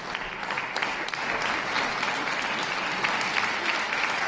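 Audience applauding, many hands clapping densely, building over the first second and then holding steady.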